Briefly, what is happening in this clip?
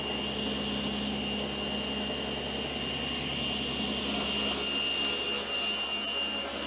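Table saw switched on and running steadily, its blade trimming a thin strip off the edge of a plywood crosscut sled as the sled is pushed through. The trim cut is to check the sled's fence for square.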